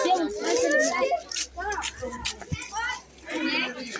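A group of children chattering and calling out over one another.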